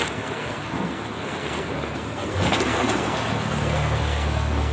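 Wind and surf noise, with a few faint clicks, then a low steady engine hum that comes in about three and a half seconds in and keeps going.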